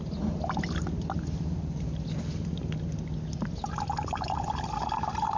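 Water pouring and trickling into a buried plastic irrigation tube cap, with a steady low hum under it that fades near the end and a higher steady tone joining about three and a half seconds in.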